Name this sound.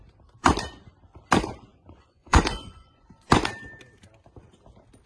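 revolver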